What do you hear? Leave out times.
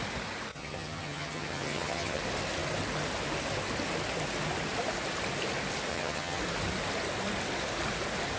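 Shallow stream rushing over a stone-paved bed and small riffles.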